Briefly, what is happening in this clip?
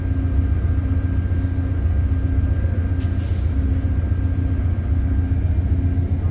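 Norfolk Southern freight train rolling past, a steady low rumble of railcars with an even rhythmic pulse.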